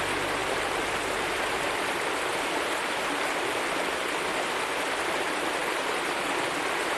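Mountain stream pouring over a small rocky cascade: a steady rush of water.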